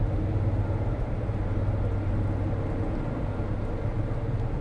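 Steady rain falling, with a low, steady rumble underneath that is strongest in the first couple of seconds.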